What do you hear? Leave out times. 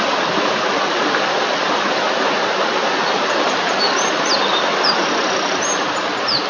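Mountain stream running over small rocky cascades: a steady rush of water.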